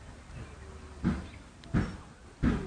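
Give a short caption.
A horse's hooves thudding on the sand arena footing at a trot.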